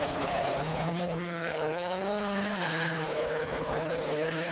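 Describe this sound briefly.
Ford Fiesta rally car engine running hard at high revs on a snowy gravel stage, with tyre and gravel hiss.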